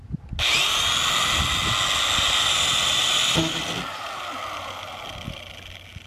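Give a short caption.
Electric drill whining at high speed as it works at the mounting flange of a van roof vent.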